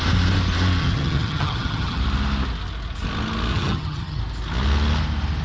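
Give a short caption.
Trial truck's diesel engine working at low revs as it crawls over rough ground.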